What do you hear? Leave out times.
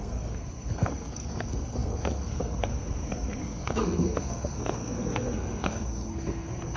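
Insects chirring in one steady high-pitched drone, with faint scattered taps of footsteps on a steel rail and gravel.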